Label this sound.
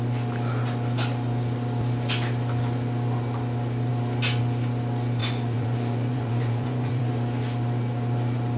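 hum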